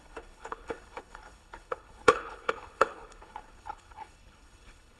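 Irregular small clicks and taps of a screwdriver and metal parts being worked at an outboard motor's shift rod connector to separate the shift rod, with two sharper clicks a little past two seconds and at three seconds in.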